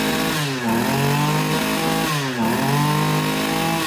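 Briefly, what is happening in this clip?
Tanaka brush cutter's small two-stroke engine (34 mm bore) revved up by hand throttle.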